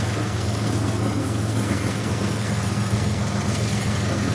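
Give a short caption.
Norfolk Southern freight train rolling past close by, its tank cars and hopper cars clattering steadily over the rail joints with a rapid clickety-clack.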